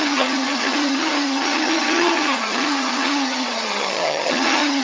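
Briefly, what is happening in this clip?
Countertop bar blender running, crushing ice with kiwi and pineapple juice for a blended cocktail.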